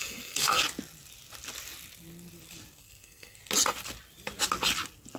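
Metal spoon stirring chopped tomatoes and onions in an aluminium pot, with scattered scrapes and clinks against the pot: one about half a second in and a quick cluster near the end.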